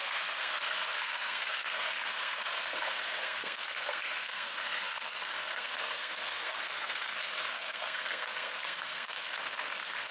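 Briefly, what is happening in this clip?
Green leafy vegetables going into hot garlic oil in a wok and being stir-fried.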